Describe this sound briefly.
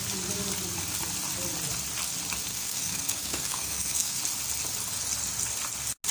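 Masala-coated mackerel shallow-frying in hot oil in a kadai: a steady sizzle of spitting oil.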